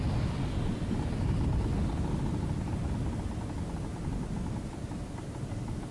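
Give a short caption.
Piper J-3 Cub's engine at low power, heard from a distance as the plane lands on grass and rolls away: a low drone that gradually fades.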